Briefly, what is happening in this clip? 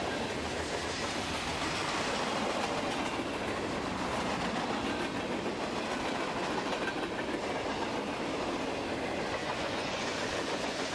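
Freight cars (covered hoppers and gondolas) rolling past close by: a steady roar of steel wheels on rail with the clickety-clack of wheels over rail joints.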